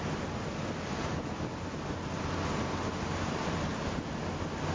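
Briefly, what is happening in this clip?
Motorboat under way at speed: water rushing and churning past the hull, with a steady low engine drone underneath and wind buffeting the microphone.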